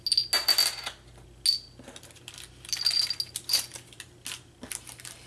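Small metal flair buttons clinking against one another as they are handled and set down, a series of sharp irregular clicks, several with a brief high metallic ring, along with some plastic packaging rustling.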